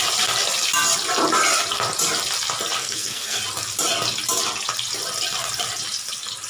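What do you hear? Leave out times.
Sliced onions and garlic sizzling in hot oil in an aluminium kadai, with a metal spatula stirring and now and then clicking against the pan.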